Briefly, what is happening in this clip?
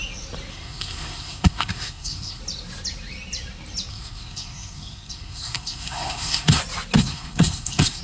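A blade chopping wood in irregular, sharp strikes.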